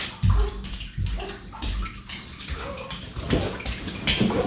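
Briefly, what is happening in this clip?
A dog sniffing and pushing its nose into cardboard boxes while searching for a hidden treat, with cardboard and paper rustling in irregular short bursts.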